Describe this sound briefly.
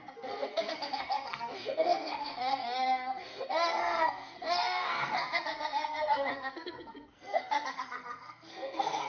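Two young boys laughing hard in long fits of belly laughter.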